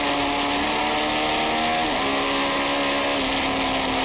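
Triumph Daytona 650's inline-four engine running under way, heard from an on-bike camera, its note climbing slightly before dropping in pitch about halfway through and holding steady, over a constant rush of wind.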